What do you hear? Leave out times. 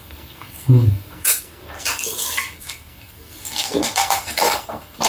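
Udon noodles slurped noisily from a bowl.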